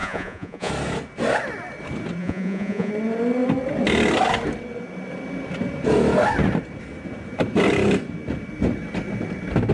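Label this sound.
wheel gun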